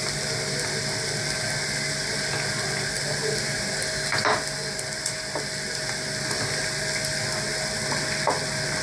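A hand squeezing and mixing egg-soaked bread cubes in a plastic bowl: soft wet squishing over a steady hiss, with a few sharp clicks, the loudest about four seconds in.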